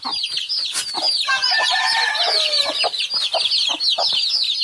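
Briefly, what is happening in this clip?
Chickens clucking.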